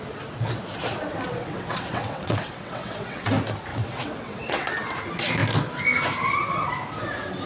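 A clear plastic French curve ruler being slid, knocked and repositioned on paper, with a marker pen drawing along it. The result is scattered clicks and scrapes, the loudest cluster a little past halfway.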